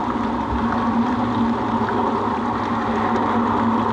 Rostrevor, UK - Contact Mics on Drainage Pipe to the Lough
Recorded with a pair of JrF contact mics and a Marantz PMD 661